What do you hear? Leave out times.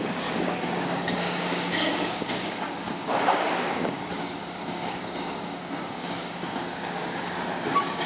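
Hitachi tracked excavator at demolition work: its diesel engine runs with a steady hum while the attachment scrapes, clanks and squeals against steel and rubble.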